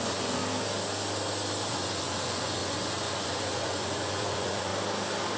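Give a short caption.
Band sawmill running steadily through a cut.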